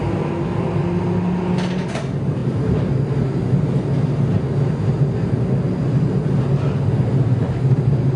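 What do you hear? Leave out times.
Electric replica Birney streetcar running along its line, heard from inside the car: a steady rumble of wheels on rail under a motor hum that shifts up and down in pitch as the car changes speed.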